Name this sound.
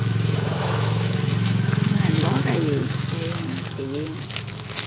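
vehicle engine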